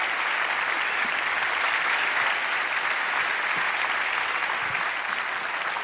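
A large audience applauding steadily, easing off slightly toward the end.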